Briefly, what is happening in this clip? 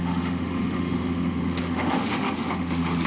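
A Bobcat 331 mini excavator's diesel engine runs steadily while its bucket crushes an old camper trailer. Clusters of cracking and splintering wood and crumpling sheet metal sound over the engine hum as the trailer's frame and skin cave in.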